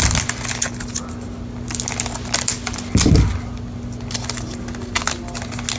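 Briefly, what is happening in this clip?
Foil wrapper of a Japanese Pokémon Shining Legends booster pack crinkling and tearing open.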